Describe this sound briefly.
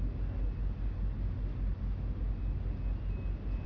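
Passenger boat's engine running at cruising speed: a steady low pulsing drone over the rush of the wash.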